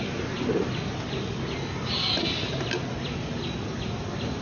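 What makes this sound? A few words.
outdoor ambience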